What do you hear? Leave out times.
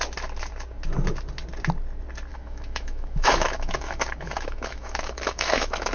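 Trading card pack's shiny wrapper crinkling and being torn open by hand.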